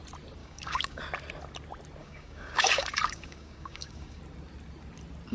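Hands splashing and sloshing in shallow muddy water while groping in the mud for fish, with two louder splashes about a half and two and a half seconds in.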